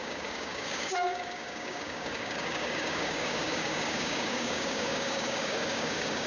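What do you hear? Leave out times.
Class 37 diesel locomotive 37608 running light past at low speed, its English Electric V12 engine giving a steady heavy rumble over wheels clacking on the rail joints.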